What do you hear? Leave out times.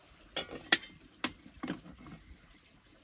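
Steady bubbling, sloshing water sounds.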